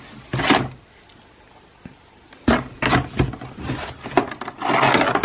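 Irregular knocks and clatters, then a longer scraping rustle about four and a half seconds in.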